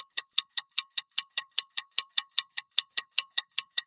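Fast, even metallic ticking, about five ticks a second, starting just after silence, each tick bright and briefly ringing.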